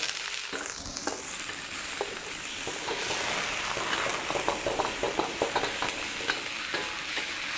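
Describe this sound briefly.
Chicken pieces sizzling as they fry in hot oil in a metal wok.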